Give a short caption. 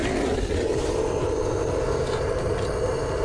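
A fire being lit in the firebox of a brick kazan stove.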